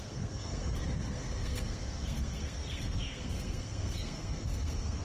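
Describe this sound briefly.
Birds chirping in short, falling calls.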